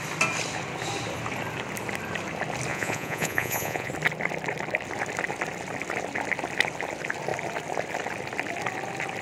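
Coconut-milk crab gravy bubbling in a pan, a steady dense crackle of small pops as it cooks down.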